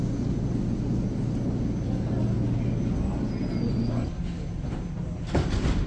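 Toronto subway train at a station platform, a steady low hum and rumble that drops away about four seconds in. A single sharp knock comes near the end.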